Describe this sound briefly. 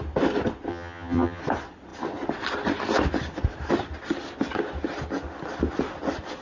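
Kittens pawing and clawing at the pages of a paperback book: faint, irregular paper scratching and rustling.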